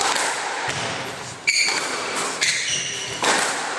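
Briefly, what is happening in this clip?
Squash rally.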